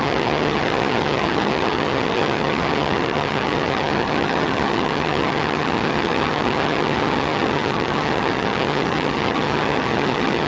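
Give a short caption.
Steady rush of whitewater rapids: a continuous, even roar of fast water over rocks.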